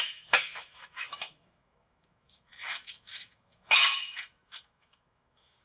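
A square steel tube set down on a metal modular welding table and a table clamp worked down onto it: a series of metallic clanks and clinks in two clusters, the loudest about three and a half seconds in.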